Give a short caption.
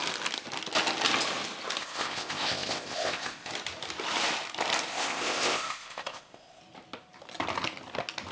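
Frozen mixed vegetables and peas poured from plastic bags onto metal freeze-dryer trays, a dense clatter of small frozen pieces mixed with the crinkling of the plastic bags.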